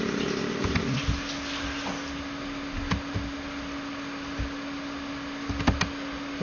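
Steady electrical hum with a few sharp computer mouse clicks as a folder and file are clicked open.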